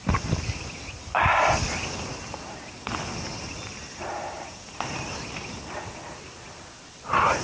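Cut pine wood and branches being handled: a brief loud crash about a second in and another near the end, with a few lighter knocks and a softer rustle between.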